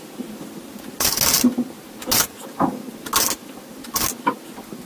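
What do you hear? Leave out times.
Small plastic Perler beads rattling and clicking as fingers pick through them in a plastic jar and set them onto a plastic pegboard.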